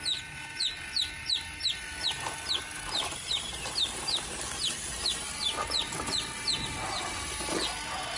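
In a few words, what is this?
chicken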